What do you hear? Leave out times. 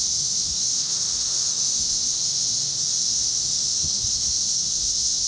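A loud, steady, high-pitched drone from a chorus of cicadas in the surrounding trees, running without a break.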